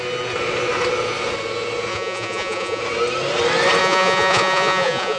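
Electric stand mixer running with its wire whisk in a steel bowl of brownie batter: a steady motor whine that rises in pitch about three seconds in as the speed is turned up, holds, then winds down near the end.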